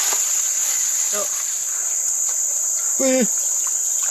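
Steady high-pitched drone of insects, unbroken throughout. A short voice call cuts in about three seconds in.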